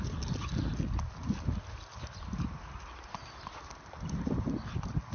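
Irregular footsteps and scuffs on tarmac with scattered light clicks. The steps come in two bunches, one through the first half and one again near the end.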